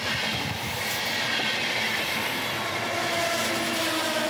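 Long-distance passenger train pulling in alongside the platform: a steady rumble with a high whine of several steady tones from the train, which grows a little louder in the second half.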